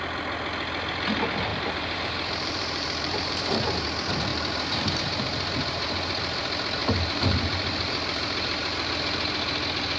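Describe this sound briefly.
Side-loader garbage truck's diesel engine running as it pulls up and stops.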